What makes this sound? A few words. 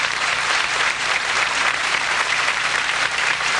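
applause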